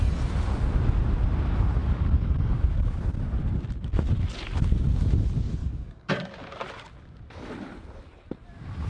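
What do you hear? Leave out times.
Wind buffeting the microphone of a camera moving down a ski run, a heavy low rumble over the scrape of snowboards sliding on packed snow.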